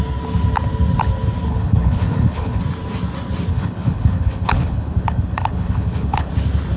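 Steel screwdriver tip scraping and picking caked oily grime off the bar-mount pad of an old Husqvarna chainsaw. There are about six sharp metal clicks as the tip strikes the casting, the loudest two at about one second and just after.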